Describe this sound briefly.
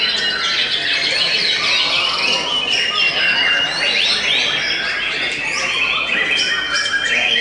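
White-rumped shamas singing, several at once: a dense, unbroken mix of whistles, fast chirping runs and harsh notes.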